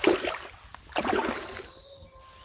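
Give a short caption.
Shallow muddy pond water splashing and sloshing in irregular bursts as someone wades through it and sweeps a hand net along the bottom to catch fish.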